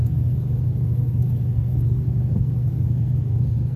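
Outboard motor idling with a steady low hum.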